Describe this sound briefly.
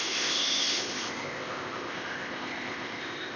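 Freight train wagons rolling past at trackside, a steady rush of wheel and rail noise with thin high wheel squeals on the rails.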